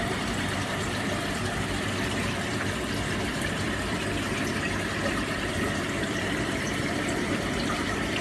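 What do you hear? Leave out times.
Reef aquarium coral frag system running: a steady rush and trickle of circulating water with a low, even pump hum.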